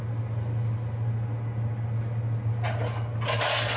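Short scraping, clattering handling noises about three seconds in, over a steady low hum.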